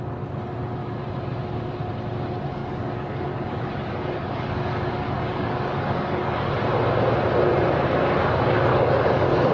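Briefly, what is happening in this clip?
The diesel engines of a BNSF freight train's lead GE ET44C4 locomotives, four-stroke V12 GEVO units, drone steadily as the train approaches.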